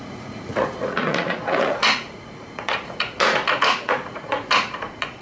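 A cat batting a small hard object so that it rolls and skitters across a wooden floor and knocks against a wooden stand: a run of irregular clatters and taps that starts about half a second in and dies away near the end.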